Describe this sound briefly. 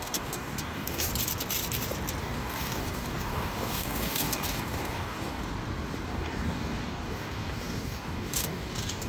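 City street traffic: cars running along the avenue as a steady hum of engine and tyre noise.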